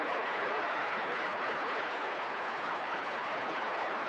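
Steady hiss of static from a CB radio receiver tuned to channel 28 (27.285 MHz), heard between transmissions, with a faint thin whistle in the middle.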